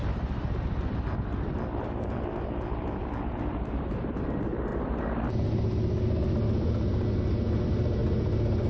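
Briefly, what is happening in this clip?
Kamov Ka-52 Alligator attack helicopter in flight: a steady drone from its coaxial rotors and turbine engines.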